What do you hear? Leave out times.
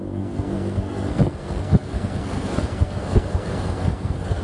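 Wind buffeting the microphone on a moving Honda Vario 125 scooter, over the steady drone of its 125 cc single-cylinder engine at cruising speed.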